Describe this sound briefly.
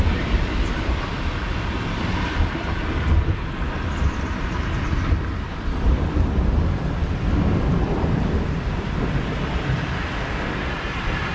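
Gusty wind buffeting the microphone ahead of a thunderstorm: a loud, continuous low rumble that swells and eases without a break.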